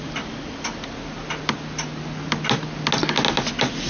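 A comic book in a plastic sleeve being handled and stood upright: scattered light plastic clicks and taps, a sharper one about two-thirds in, and a quick flurry of them near the end.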